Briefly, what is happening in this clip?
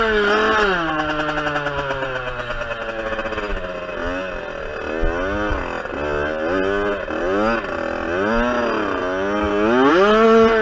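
Kawasaki KX65's small two-stroke single-cylinder engine heard from the bike while it is ridden, revving up and down over and over as the rider works the throttle and gears.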